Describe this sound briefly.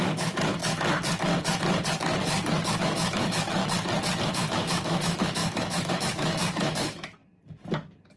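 Hand-powered pull-cord food chopper (Bunbun Chopper) worked with quick repeated pulls, its blades spinning and rattling as they mince carrot and other vegetables inside the plastic bowl: a steady whirring clatter.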